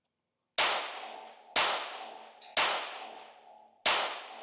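Unsuppressed SIG P322 .22 LR pistol firing CCI subsonic rounds: five sharp shots about a second apart, starting about half a second in, each followed by a ringing decay.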